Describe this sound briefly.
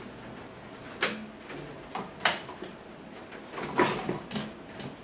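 Electric fan parts being handled and fitted together during reassembly: a run of sharp clicks and knocks.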